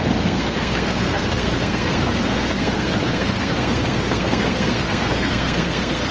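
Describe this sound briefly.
Steady, dense rushing noise of a railway ballast cleaning machine digging out track ballast, stones churning and pouring as it works.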